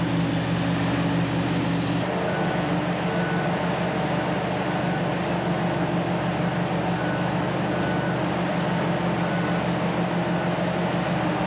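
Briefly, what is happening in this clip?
Hitachi EX8000-6 hydraulic mining excavator running: a loud, steady mechanical drone.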